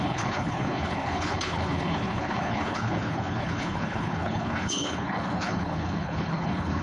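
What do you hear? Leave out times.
Street traffic: a steady low engine rumble from motor vehicles running and passing on the road.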